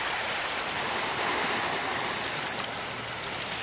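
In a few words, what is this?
ocean waves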